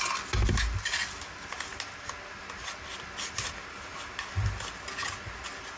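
A plastic We R Memory Keepers tab punch and a paper strip being handled: scraping and small clicks as the strip is worked into the punch's slot. There is a dull knock about half a second in and a softer one later.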